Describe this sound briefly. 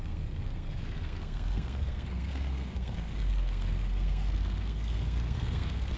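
Heavy rain on a moving car, heard inside the cabin: a steady hiss of rain and wet tyres over the low rumble of the car on a waterlogged road.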